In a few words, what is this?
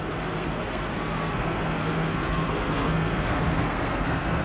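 diesel locomotive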